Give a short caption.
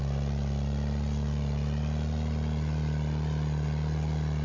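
Farmtrac 6055 tractor's diesel engine running steadily at high revs under heavy load, pulling a disc harrow through sand.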